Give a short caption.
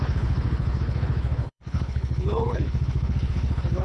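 Bajaj Dominar 400's single-cylinder engine running as the bike is ridden, under a loud, steady low rumble.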